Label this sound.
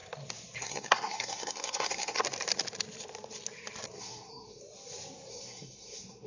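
salt sprinkling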